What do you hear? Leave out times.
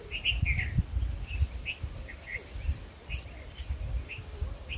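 Small birds chirping in short, scattered calls in the background, with faint low rumbles.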